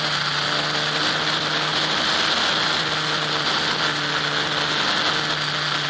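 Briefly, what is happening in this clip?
Electric motor and propeller of an FPV model aircraft in flight, heard through its onboard camera: a steady drone with a hiss of rushing air on top.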